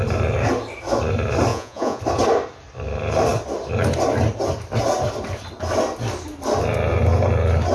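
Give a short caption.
Pit bull growling in repeated rough bursts with short breaks between them while it grips and tugs a toy hanging from a spring pole, a play-tug growl during a jaw-strength workout.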